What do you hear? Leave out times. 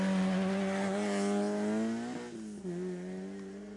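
Rally car engines revving hard, one car after another, among them a Peugeot 106. The engine note climbs and drops again and again as the cars shift through the gears on a twisty tarmac stage, with some tyre squeal in the corners.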